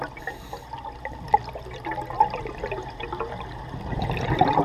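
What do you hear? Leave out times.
Scuba diver's regulator exhaling, heard underwater.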